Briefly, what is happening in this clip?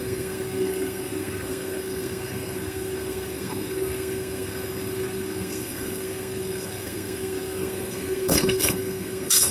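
Metal cookware clanking against a wok of frying shredded potatoes.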